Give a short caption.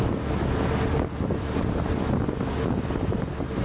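LiAZ-677M bus's V8 petrol engine running under way, heard from inside the cabin together with wind and road noise.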